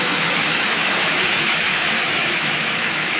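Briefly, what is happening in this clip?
OO gauge model train running along the track.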